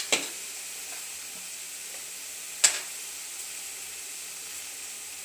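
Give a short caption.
Diced snake gourd in water heating in a wok, with a steady sizzling hiss.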